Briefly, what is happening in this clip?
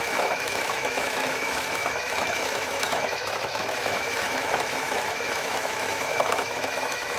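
A few knocks.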